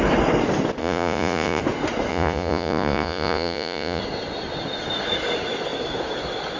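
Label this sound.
train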